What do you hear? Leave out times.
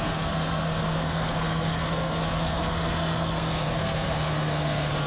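Archive Motor AM60 125cc motorcycle engine running at a steady cruising speed in a road tunnel, over road and wind noise.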